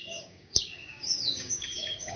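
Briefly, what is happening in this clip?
Male minivet (mantenan gunung) singing in bursts of rapid, high chirping trills.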